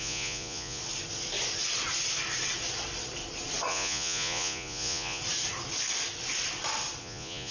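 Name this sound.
scrubbing brush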